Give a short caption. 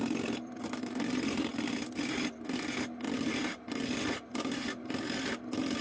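Wood lathe turning a large wooden blank while a hand-held chisel scrapes and cuts it: a continuous rough shaving noise over the lathe's steady hum.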